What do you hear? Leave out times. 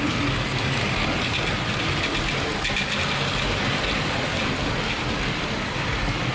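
Model railway wagons running on the track, picked up close by a camera riding on the train: a steady running noise of wheels on rails with scattered sharp clicks.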